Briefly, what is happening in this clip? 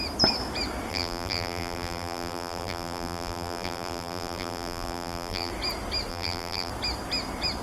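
Lesser spotted woodpecker calling.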